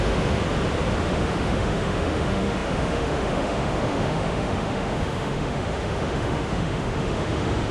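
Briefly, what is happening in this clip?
Ocean surf washing steadily against the cliffs below, with wind buffeting the microphone in a low, uneven rumble.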